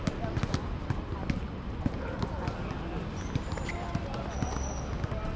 Adelfas, Madrid, Madrid, Spain - Pacífico Puente Abierto - Transecto - 12 - Llegada a Pacífico Puente Abierto. Final de Trayecto
Pacífico Puente Abierto - Transecto - Llegada a Pacífico Puente Abierto. Final de trayecto
7 April 2016, ~20:00